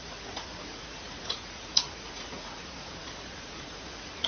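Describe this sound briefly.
Small sharp clicks and taps of plastic parts being handled and fitted into the Canon MG3510 printer's mechanism over near silence.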